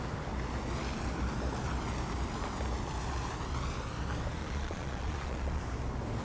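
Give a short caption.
Steady outdoor noise with a low rumble of wind on the microphone, with no distinct events.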